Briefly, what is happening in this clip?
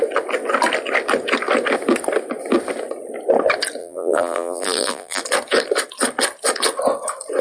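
Close-miked chewing of cooked octopus and seasoned loach.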